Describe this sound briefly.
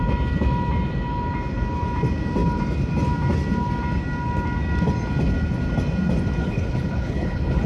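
Freight train wagons rolling past at a level crossing: a steady rumble with scattered wheel clicks over the rail joints. Above it, the level crossing's warning bells ring as steady, pulsing high tones.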